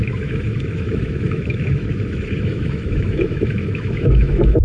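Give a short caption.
Mountain stream water heard underwater through a submerged action camera: a muffled rushing and bubbling of the current with occasional sharper splashy gurgles, its tone changing abruptly several times as different clips are cut together.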